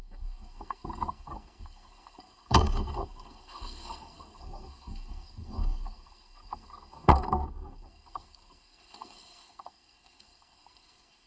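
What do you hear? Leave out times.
Splashing of a person wading in shallow creek water beside a plastic sit-on-top fishing kayak, with irregular thumps and knocks on the kayak's hull as it is pushed and handled.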